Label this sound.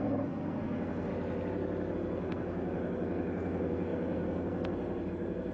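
car engine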